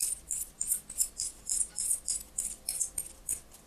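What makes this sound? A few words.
playing cards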